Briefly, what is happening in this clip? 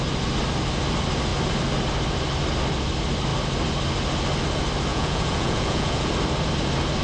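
Helicopter running steadily: a loud, even drone of engine and rotors with a low hum that does not change.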